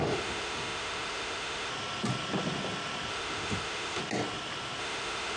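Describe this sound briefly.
Handling noises from a Toslink optical cable being plugged into a Mac's audio port: a few sharp clicks and small knocks.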